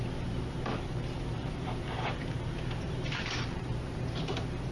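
Thin plastic optical film sheets from an LED TV's backlight stack rustling and crinkling in several brief bursts as gloved hands handle them, over a steady low hum.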